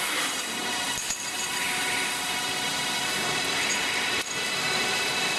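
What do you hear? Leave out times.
Orkel MP2000 compactor running as it bales and wraps silage: a steady mechanical hum and clatter of its conveyors and drives, with several steady whining tones.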